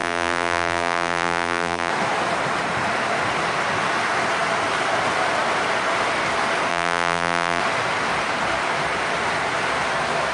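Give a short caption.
O scale model freight train running on its track: a steady rolling hiss of wheels on rails, with a thin steady motor whine under it.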